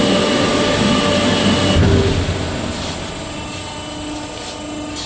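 EPS foam pattern-pressing machine running with a steady mechanical hum, with a single heavy thump about one and a half seconds in as the press opens. After the thump the hum drops quieter.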